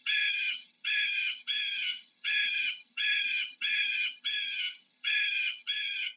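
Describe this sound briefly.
Eagle calling.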